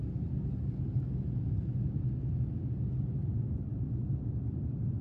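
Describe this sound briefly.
Steady low rumble inside a jet airliner's cabin in flight, engine and airflow noise heard from a window seat as the plane climbs out after takeoff.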